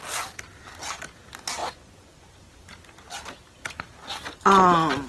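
Paper pages of a spiral-bound booklet being flipped: two short papery swishes, then a few light ticks and taps. A brief hummed vocal sound comes in near the end.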